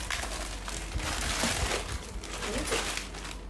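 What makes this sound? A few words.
plastic bag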